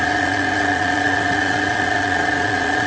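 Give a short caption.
Flake ice machine running: a steady mechanical whine over a low hum, unchanging throughout.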